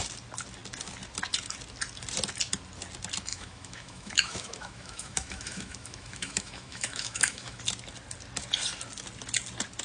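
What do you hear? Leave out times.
Close-miked chewing and biting of dry, chewy meat, with many small irregular clicks of the mouth working the tough pieces.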